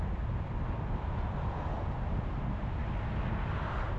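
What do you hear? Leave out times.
Steady road and wind noise of a moving vehicle, a loud, even rumble with wind on the microphone.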